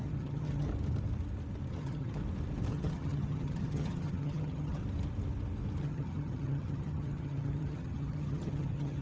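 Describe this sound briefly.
Car interior.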